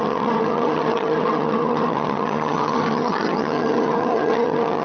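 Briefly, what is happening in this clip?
Hitachi Zaxis 210F amphibious excavator's diesel engine running steadily, with a few steady tones over the rumble and occasional short knocks.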